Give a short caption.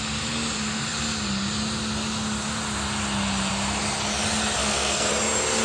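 Pulling tractor's engine running flat out under load during a pull: a loud, steady engine note that holds its pitch with only small wavers.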